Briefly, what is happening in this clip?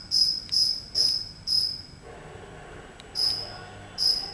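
A cricket chirping.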